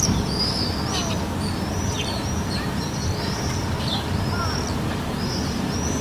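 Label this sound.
bird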